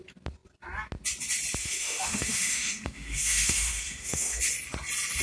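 Handling noise from a plastic car tail light assembly being turned over in the hand: scattered light knocks and clicks, with a steady hiss from about a second in.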